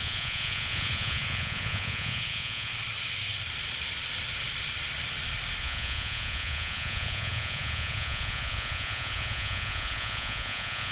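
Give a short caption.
Freefall wind rushing over a helmet camera's microphone.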